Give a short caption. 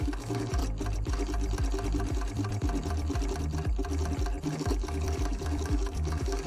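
Usha Tailor Deluxe half-shuttle sewing machine stitching through cloth.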